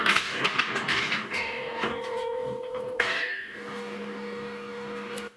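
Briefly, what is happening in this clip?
Clanks and knocks of a square-tube steel frame being handled on a steel welding table.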